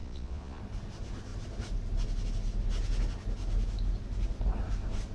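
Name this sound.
pastel drawing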